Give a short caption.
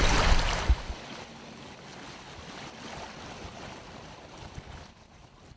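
Kayak under way: water rushing along the hull and wind on the microphone with a deep rumble, over a faint steady whine from the Torqeedo Ultralight 1103 electric outboard.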